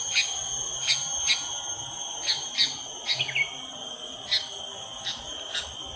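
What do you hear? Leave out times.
Insects trilling steadily at several high pitches, with birds chirping over them.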